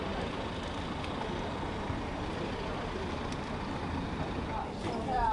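Steady outdoor background noise with faint voices in it. A person's voice comes in clearly near the end.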